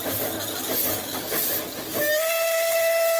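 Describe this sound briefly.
Narrow-gauge steam locomotive chuffing past with hissing steam.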